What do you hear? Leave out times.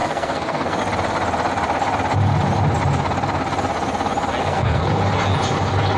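Caterpillar 936F wheel loader's diesel engine working under load as it pushes a broken-down tanker truck along a dirt road.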